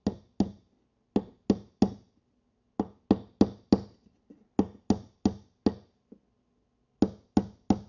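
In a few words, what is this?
hammer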